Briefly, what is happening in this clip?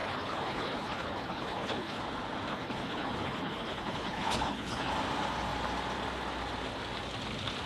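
Heavy Tatra 815 military trucks driving slowly past one after another, their diesel engines running steadily.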